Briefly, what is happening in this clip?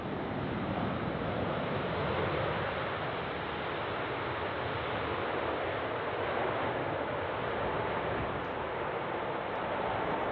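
Boeing 737 MAX 8-200's CFM LEAP-1B jet engines as the airliner passes low on final approach and lands.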